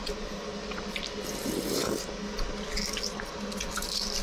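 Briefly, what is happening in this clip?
Eggshells of huozhuzi (fertilised, partly developed eggs) being cracked and peeled by hand: crisp clicks and crackles.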